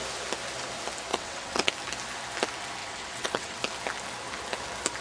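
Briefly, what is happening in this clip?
Rain falling, a steady hiss with irregular sharp drop impacts close by.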